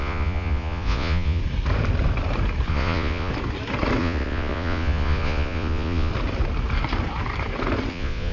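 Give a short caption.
Wind rushing over a GoPro's microphone with a heavy low rumble as a downhill mountain bike rolls down a dirt trail, mixed with tyre noise and the rattle of the bike, and a few sharper knocks along the way.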